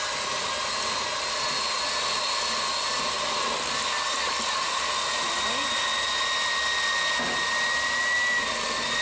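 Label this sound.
electric mixer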